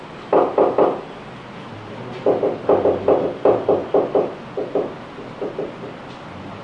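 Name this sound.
hammer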